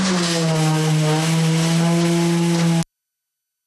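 Construction machinery droning steadily at one pitch, dropping slightly in pitch about a third of a second in. The sound cuts off abruptly about three seconds in.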